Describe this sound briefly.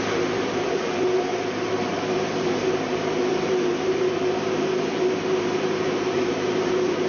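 Ship's engine-room machinery running: a loud, steady drone with a constant hum.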